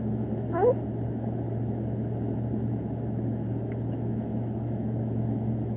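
Steady low hum throughout, with one short rising squeak about half a second in from a newborn baby.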